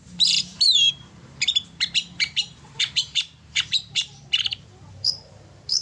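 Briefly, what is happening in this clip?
Long-tailed shrike singing.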